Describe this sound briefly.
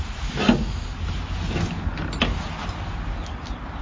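Hand tools clinking and rattling a few separate times while being handled, as when sorting through a tool bag for a socket, over a steady low rumble.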